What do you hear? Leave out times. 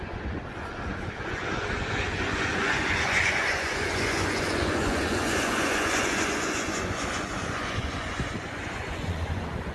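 Airbus A350-900 on final approach with its Rolls-Royce Trent XWB engines, passing low overhead with the landing gear down.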